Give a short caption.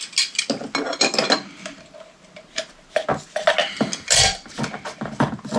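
Metal hand tools and pipe fittings clinking and knocking irregularly as they are handled at a radiator valve and set down in a plastic tray.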